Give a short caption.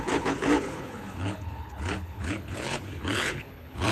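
Grave Digger monster truck's supercharged methanol V8 revving hard in several bursts that rise in pitch, over a steady low engine drone. Sharp clattering knocks come as the truck bangs over the dirt jumps.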